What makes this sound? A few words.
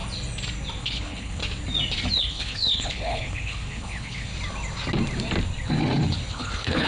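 birds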